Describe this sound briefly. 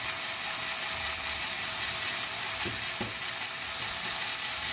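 3.6 V cordless screwdriver motor running under load as it drives a screw into wood, with scattered clicks.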